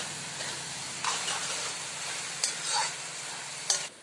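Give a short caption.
Taro stems sizzling as they stir-fry in an aluminium wok.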